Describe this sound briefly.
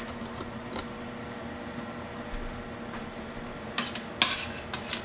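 Kitchen clatter of metal utensils, a mesh skimmer and a steel bowl of ice water: scattered clinks and knocks as blanched peaches are moved into the ice bath, over a steady low hum.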